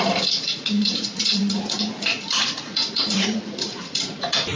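Hot oil crackling in a deep pot as a fried chicken chop is lifted out with a steel spatula, with irregular clicks and clinks of the spatula against the pot.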